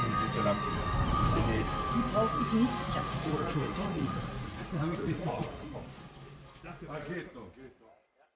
Frillendorf, Essen, Deutschland - essen, frillendorf, construction market
In einem Baumarkt. Der Klang verschiedener Werbemonitore und Kunden in den Gängen des Marktes..
Inside a construction market. The sound of different advertising monitors and customers in the corridors of the market.
Projekt - Stadtklang//: Hörorte - topographic field recordings and social ambiences